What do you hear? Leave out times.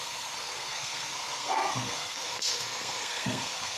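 Fry jack dough frying in hot oil in a skillet: a steady, quiet sizzle, with a few brief clinks and knocks of metal tongs against the pan.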